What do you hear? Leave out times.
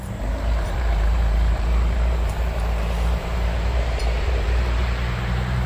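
An engine running steadily with a low hum.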